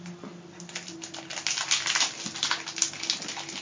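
Quick light clicks and rustling from small objects being handled, starting about a second in, over a faint steady hum.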